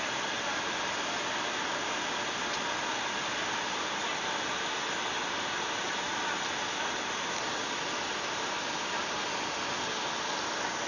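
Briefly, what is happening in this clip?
Steady rushing cockpit noise of a Bombardier Global 6000 business jet in flight on approach: airflow and engine noise as a constant even hiss, with a few faint steady tones in it.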